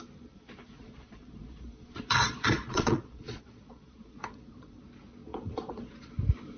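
A short burst of light metallic clatter about two and a half seconds in as the soldering iron and solder are put down on the workbench, followed by a few faint ticks and taps from fingers handling the wires.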